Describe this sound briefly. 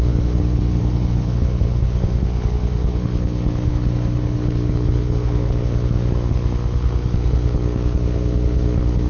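Steady electrical mains hum with a buzzy stack of overtones and light crackling clicks: the noise of an old film transfer whose sound track holds no recorded sound.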